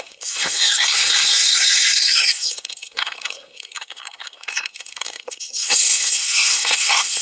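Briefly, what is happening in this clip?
Angle grinder with a cutting disc slicing through a rusted steel outer sill: a high, squealing whine that wavers in pitch, in several cuts with short pauses between them.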